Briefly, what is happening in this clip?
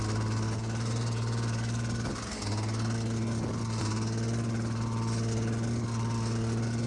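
Yamaha Enticer snowmobile's two-stroke engine running off choke at a steady pitch.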